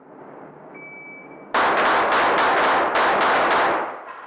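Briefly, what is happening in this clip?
A shot timer's steady high start beep.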